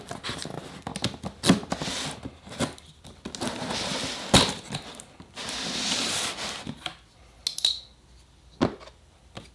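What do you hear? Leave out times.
Cardboard shipping box being opened by hand.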